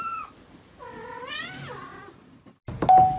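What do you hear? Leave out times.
Young kittens mewing.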